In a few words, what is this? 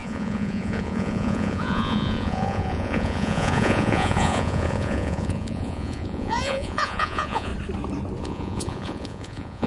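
wheelie bin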